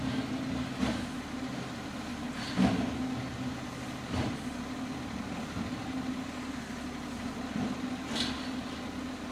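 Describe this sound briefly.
Garbage truck's diesel engine running steadily, with several loud clanks from its work at the bins.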